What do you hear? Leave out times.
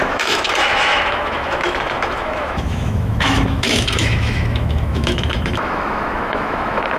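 BMX bike hitting a steel stair handrail and crashing down: a string of sharp clanks and thuds from the bike and rider striking rail, concrete and ground, spread over several separate attempts.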